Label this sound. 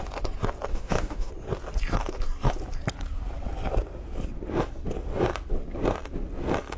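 ice chewing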